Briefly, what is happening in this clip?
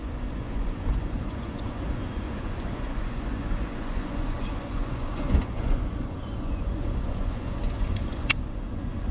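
A car driving, its engine and tyre rumble heard from inside the cabin, with a few sharp knocks.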